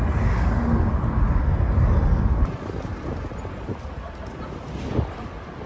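City street noise: a heavy low traffic rumble that drops off abruptly about two and a half seconds in, leaving a quieter, even background hum.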